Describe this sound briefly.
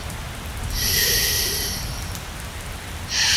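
A man breathing slowly and heavily in sleep.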